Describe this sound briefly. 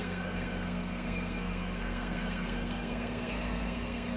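EMD GP40 diesel locomotive running steadily as its train pulls in, with a low engine hum under high wheel squeal.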